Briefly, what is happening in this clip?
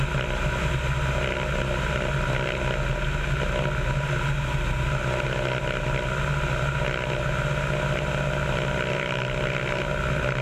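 Biplane's engine and propeller running steadily in flight, with a strong rush of wind over the wing-mounted microphone.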